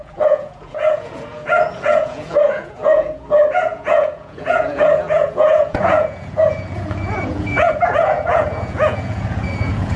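A dog barking over and over, about two barks a second. About six seconds in, a motorcycle tricycle's engine starts running steadily under the barking.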